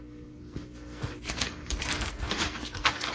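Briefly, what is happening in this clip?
Popcorn bags crinkling as they are handled and shaken out, with loose popcorn pouring and pattering onto a cushioned couch seat, in irregular spells.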